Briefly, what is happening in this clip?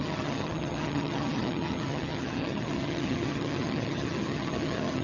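DMG Mori NTX2000 turn-mill machining center running a job with flood coolant spraying inside the enclosure: a steady hiss of spray over the hum of the machine's drives.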